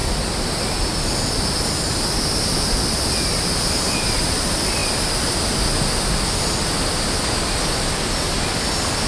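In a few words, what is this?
insects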